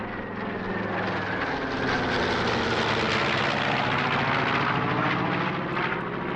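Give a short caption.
Bomber engines as the aircraft makes a low flyby.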